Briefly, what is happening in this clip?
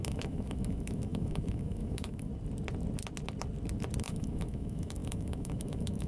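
Wood fire crackling.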